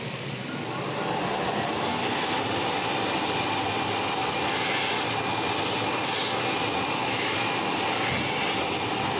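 Electric hand dryer blowing: a loud, steady rush of air with a steady whine, starting up about half a second in and then holding.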